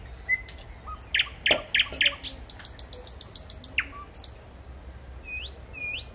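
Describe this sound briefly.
Small birds chirping over and over: short rising whistled notes and quick runs of rapid chirps.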